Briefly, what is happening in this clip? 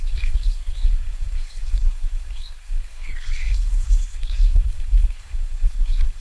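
Several garden birds chirping and calling in short, scattered notes, over a low rumble that swells and fades throughout.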